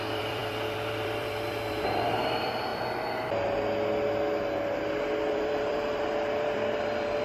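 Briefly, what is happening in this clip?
Hoover PowerDash Pet (FH50700) compact carpet cleaner running steadily as it is pushed over a rug: a continuous rush of suction under a steady motor whine.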